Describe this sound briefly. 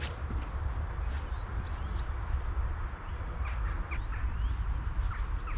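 Songbirds singing.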